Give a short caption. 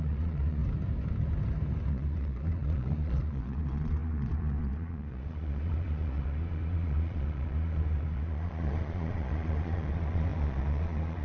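Car cabin road noise while driving: a steady low rumble of engine and tyres with some hiss.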